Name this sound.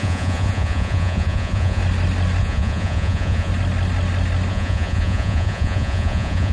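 diesel truck engine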